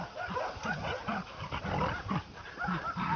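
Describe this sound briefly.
Dogs play-fighting: a dense run of short, irregular dog sounds.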